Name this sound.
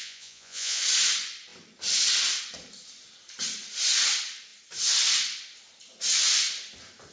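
floor scrubbing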